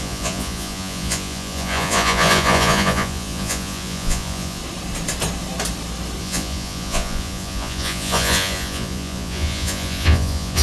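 Kitchen handling sounds at a stove: scattered light clicks and two brief rustles over a steady low hum, with two sharper knocks near the end.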